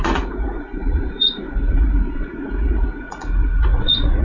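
Two short high beeps from a hot air rework station's buttons as its temperature is set, with a few light clicks of handling around them.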